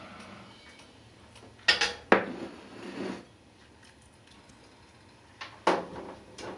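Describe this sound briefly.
Metal ladle clanking against an enamel pot and a ceramic bowl as cooked wheat berries are scooped out.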